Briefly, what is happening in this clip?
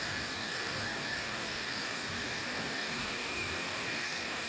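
Rolls-Royce/Snecma Olympus 593 turbojet running.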